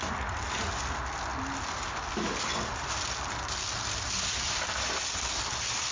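Handling noise as a window air conditioner is lifted off its support bracket and window sill: scattered knocks and clicks of the plastic casing against the bracket and frame, with rustling of a plastic-wrapped foam seal strip over a steady low hum.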